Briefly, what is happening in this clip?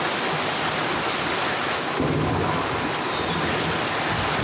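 Heavy rain pouring steadily.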